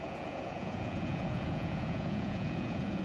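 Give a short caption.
Piston engine of a single-engine WWII-style propeller warplane flying airshow passes: a continuous engine drone that swells and fades as the plane comes and goes.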